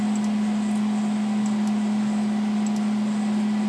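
Steady low hum held at one pitch over a faint hiss, with a few faint ticks.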